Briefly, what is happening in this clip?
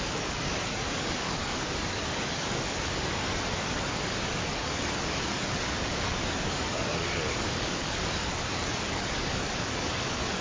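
Steady static hiss from an RTL-SDR dongle receiver (RTL2832U + R820T2) with no station coming through.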